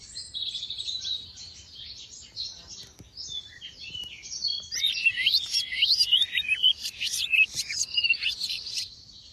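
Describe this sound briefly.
Small songbirds singing: quick high chirps and trills in two bouts.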